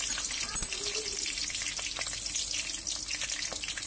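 Green chillies, nigella seeds and whole garam masala sizzling in hot mustard oil in a kadai, a steady frying hiss with scattered crackling pops: the tempering (phoron) spluttering on a low flame.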